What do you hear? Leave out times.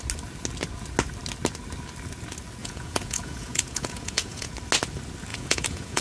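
Wood campfire crackling, with sharp pops coming at irregular intervals.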